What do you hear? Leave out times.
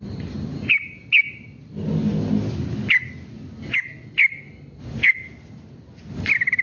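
Yellow-vented bulbul (trucukan) calling in short, sharp chirps, singly or in quick pairs.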